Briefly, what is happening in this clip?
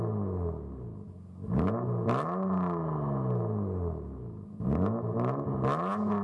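Mazda MX-6's 2.5-litre V6 through a full 2.5-inch exhaust with stock headers, a Magnaflow catalytic converter and a Megan Racing muffler: freshly started and idling steadily for a long stretch.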